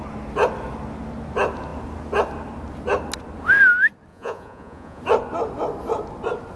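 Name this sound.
dog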